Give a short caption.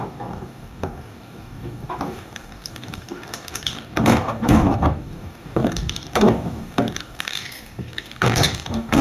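Irregular plastic clacks and rattles in bursts with short pauses: a cat pushing at the hinged plastic flap of a pet door, with dry cat kibble rattling in a plastic scoop.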